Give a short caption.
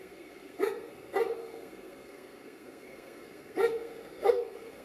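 A dog barking.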